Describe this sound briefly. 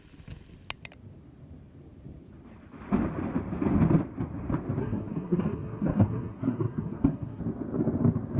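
Rain, with sharp ticks of raindrops striking the camera and a low rumble of thunder.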